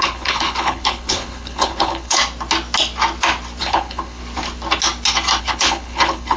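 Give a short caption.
Irregular metal clicking and clinking of wrenches on the hedge shears' center pivot bolt and nut as the bolt is loosened and taken apart.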